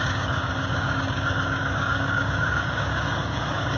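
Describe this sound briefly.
Two GE B40-8 diesel locomotives pulling a double-stack container train, their engines running steadily under power, with the rumble of the stack cars rolling past.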